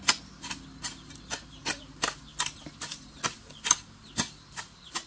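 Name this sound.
hoe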